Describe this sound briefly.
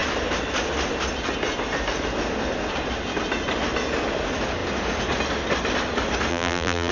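Double-stack intermodal container cars of a freight train rolling past at steady speed, their wheels clacking over rail joints in a continuous rumble.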